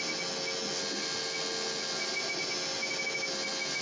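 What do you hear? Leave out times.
MakerPi 3D printer running: a steady fan hiss with a motor whine that comes and goes as the print head moves.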